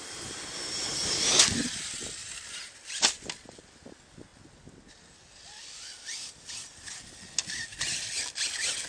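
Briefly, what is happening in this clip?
Arrma Kraton 6S RC monster truck running.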